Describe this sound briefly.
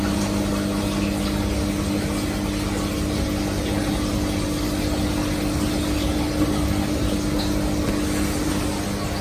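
Aquarium pump and filtration running: a steady low hum with a constant wash of moving water.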